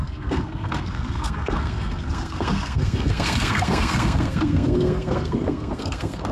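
Wind rumbling on the microphone aboard a boat at sea, with water washing against the hull and the boat's motor running underneath. A louder rush of water spray comes about three seconds in.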